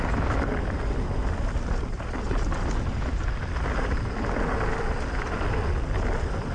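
Mountain bike rolling down a dirt flow trail, its tyre noise under steady wind rumble on the camera microphone, with a few light knocks.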